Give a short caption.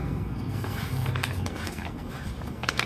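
Sign vinyl and its paper backing crinkling and crackling in short, scattered bursts as a large letter is peeled off the backing and pressed into place by hand.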